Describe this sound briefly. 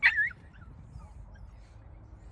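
A dog giving short, high-pitched yips and barks.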